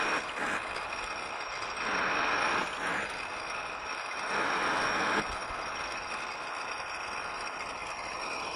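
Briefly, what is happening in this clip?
Metal lathe running as it turns down a steel-chip-strewn workpiece toward a 1-inch diameter.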